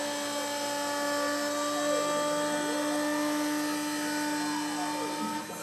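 CNC engraving machine cutting a circular outline into a sign plate: a steady spindle whine under tones that glide up and down as the head moves along the curve. The sound eases off a little near the end, as the circle is completed.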